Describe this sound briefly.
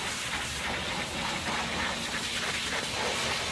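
Pressure-washer wand spraying a high-pressure water jet against a steel flatbed trailer and its spare tyre: a steady hiss with spattering spray.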